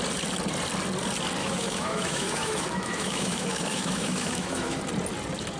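Water and clothes sloshing in the turning drum of a pedal-driven washing machine, a steady swishing that surges about once a second.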